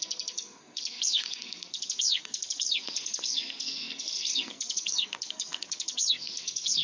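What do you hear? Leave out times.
Hill prinia (cigun) singing.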